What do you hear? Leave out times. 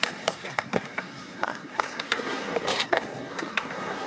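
Scooter and skateboard wheels rolling over concrete in a skatepark bowl, with frequent sharp clacks of decks and wheels hitting the concrete. Voices and a laugh are heard in the background.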